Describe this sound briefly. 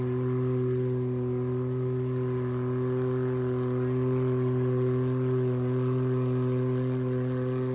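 An engine running at one steady, unchanging speed, a low pitch with many overtones that neither rises nor falls.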